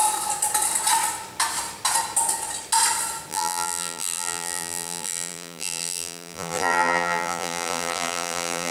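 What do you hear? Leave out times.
Stainless steel bowls knocking together, each knock ringing briefly, as cream is poured from a small metal bowl into a larger one.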